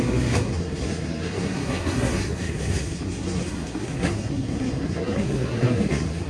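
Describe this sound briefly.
Empty wind-turbine flatcars of a freight train rolling past at speed: a steady wheel-on-rail rumble with clickety-clack and occasional sharp knocks, and a faint high wheel squeal.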